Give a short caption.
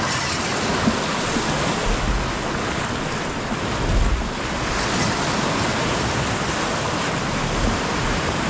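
Steady rush of flowing floodwater, with wind buffeting the microphone in low gusts.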